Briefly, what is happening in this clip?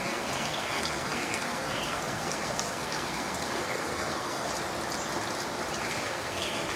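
Soft, light rain falling steadily: an even hiss with scattered drop ticks. Faint bird chirps come and go through it.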